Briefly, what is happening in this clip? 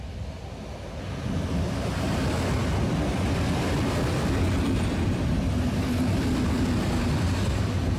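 EN57-series electric multiple unit passing close alongside the platform.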